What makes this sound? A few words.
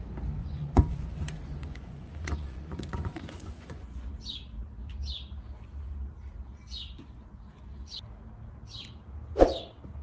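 bird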